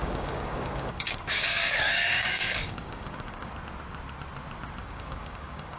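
Polaroid instant camera firing: a shutter click, then its motor whirring for about a second and a half as it ejects the print, with a sharp click near the end of the whir.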